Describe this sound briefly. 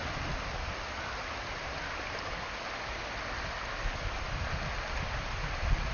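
Shallow river rushing steadily over a stony, gravel bed. Several bouts of low rumble on the microphone come over it.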